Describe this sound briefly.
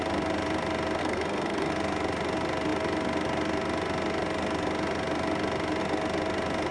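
Cine film projector running steadily: an even mechanical whirr with a constant hum.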